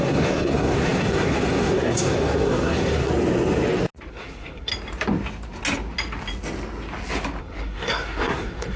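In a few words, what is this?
hammer on anvil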